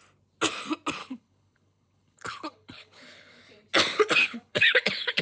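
A woman coughing in several loud, sharp fits, with a softer sniffing breath through the nose between them.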